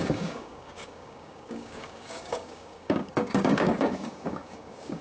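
Plastic water tank and base of a Hunter 32500 evaporative humidifier knocking and clattering as the tank is fitted into the base. There are a few light knocks near the start and a louder cluster of clunks a little past the middle.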